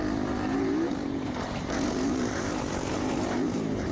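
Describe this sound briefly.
Yamaha YZ450F's 450 cc single-cylinder four-stroke engine, heard from on board, running hard at high revs. Its pitch rises and falls over and over as the throttle is worked through the gears.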